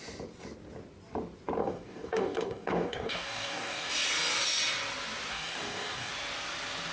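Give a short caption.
A few sharp knocks of things being handled on the workbench.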